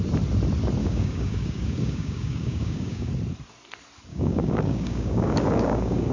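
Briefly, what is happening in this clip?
Loud low rumbling noise on the microphone that comes and goes in long gusts, with a few sharp clicks.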